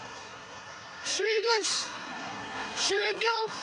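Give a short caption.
A car passing on the road.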